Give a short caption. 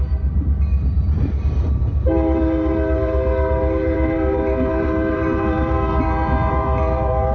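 Union Pacific diesel locomotive's multi-chime air horn sounding a long blast, a short one.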